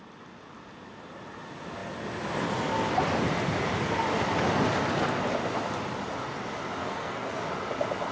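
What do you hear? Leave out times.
Class 185 electric freight locomotive passing at speed, pulling an intermodal train of pocket wagons loaded with truck semitrailers.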